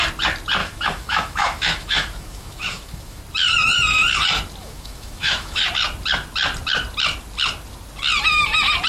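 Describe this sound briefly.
Foxes gekkering.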